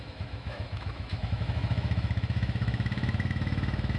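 An engine running with a steady low rumble, getting a little louder about one and a half seconds in.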